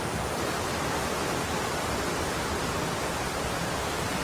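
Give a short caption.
Steady, loud rush of running water.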